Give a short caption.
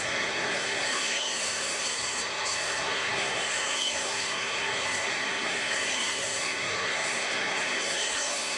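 Electric meat band saw running steadily while slabs of pork are fed through the blade; an even, unbroken noise throughout.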